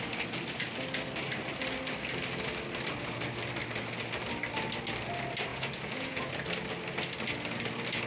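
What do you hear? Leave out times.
Rain falling on a glass roof: a steady patter with many separate drop taps.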